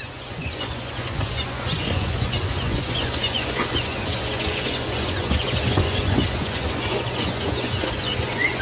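Bush ambience: an insect calls in a steady high pulsing rhythm, with scattered short bird chirps and a low rumble underneath.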